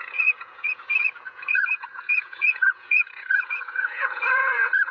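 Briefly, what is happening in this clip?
Duck calls.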